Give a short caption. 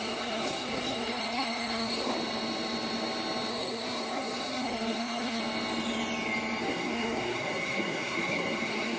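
2015 Nomura NN-16SB6 gang-type CNC lathe running a machining cycle.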